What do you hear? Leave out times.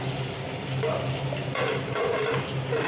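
Masala-coated ivy gourd strips sizzling as they fry in oil in a metal kadai, with scattered sharp clicks and scrapes of a spoon against the pan.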